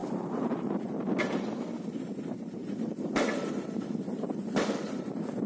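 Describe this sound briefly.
Excavator-mounted pile hammer driving a steel sheet pile.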